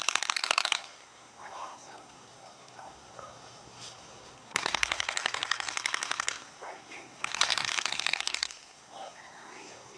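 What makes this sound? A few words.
gun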